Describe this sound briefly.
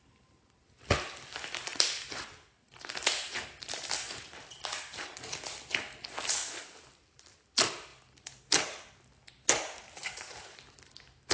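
Hands squeezing and pressing a large mass of glossy slime mixed with small foam beads: irregular squelches and sharp crackling pops come in bursts, with short pauses between squeezes.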